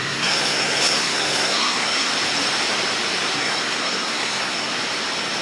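Steady outdoor hiss that grows slightly louder about half a second in, joined then by a thin, high, steady whine, with a couple of light clicks of bamboo pieces being handled early on.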